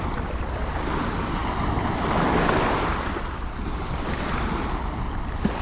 Parque Natural de Serra Gelada, Av. Oscar Esplá, l'Alfàs del Pi, Alicante, España - Playa de L'Olla. Playa de piedras.
Playa de L'Olla